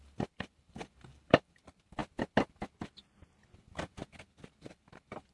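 Chef's knife cutting tomatoes into wedges on a plastic cutting board: a run of sharp, irregular knocks, several a second, as the blade strikes the board.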